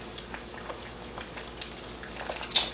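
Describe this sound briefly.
Eggs frying in a nonstick skillet: a steady sizzle dotted with sharp clicks and pops, and scrapes of a spatula as the eggs are turned. The sound cuts out briefly a few times, and in one short stretch a low hum runs and ends in a loud click.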